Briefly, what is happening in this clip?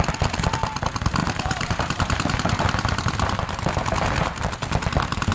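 Several paintball markers firing fast, overlapping strings of shots, a dense unbroken rattle of pops.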